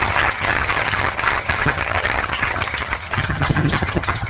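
Audience applauding at the end of a talk, the clapping thinning out toward the end, with a few low thumps near the end.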